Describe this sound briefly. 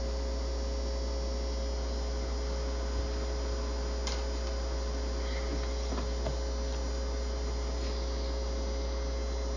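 Steady low electrical mains hum.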